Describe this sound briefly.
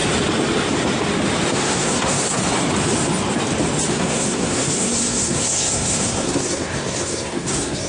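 Heritage passenger coaches rolling past close by on curved track, steel wheels rumbling and clacking on the rails.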